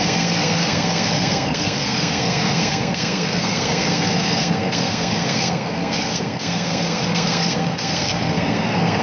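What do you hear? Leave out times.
Compressed-air gravity-feed paint spray gun hissing as it sprays paint onto motorcycle body panels, over a steady hum.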